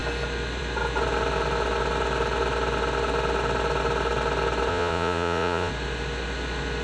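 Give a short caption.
Seagate ST-277N 5.25-inch SCSI hard drive running with a steady hum.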